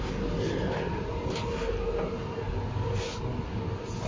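Steady mechanical hum and rumble with a held mid-pitched tone, broken by a few brief rustles or knocks.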